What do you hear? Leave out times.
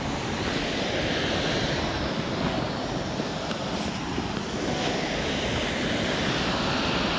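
Steady rush of water pouring over a weir into a rocky mountain stream, with wind buffeting the microphone in a low flutter.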